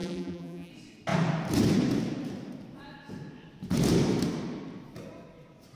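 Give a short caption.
A class of children doing backward judo breakfalls (ushiro ukemi) together on judo mats.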